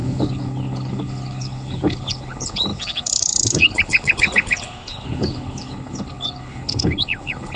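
Nightingale singing, with high whistles and a fast run of repeated notes about four seconds in. Beneath it a low steady hum stops about three seconds in and returns after five, with occasional dull low thumps.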